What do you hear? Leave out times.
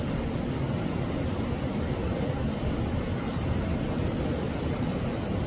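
Steady low rumbling background noise, even throughout, with a few faint high ticks.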